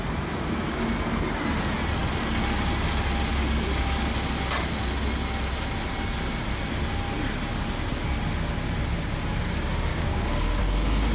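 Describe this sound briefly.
Street traffic.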